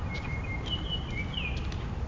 People walking in the Nordheimer Ravine, one of Toronto's ravines made when the last ice age ended and Lake Algonquin drained.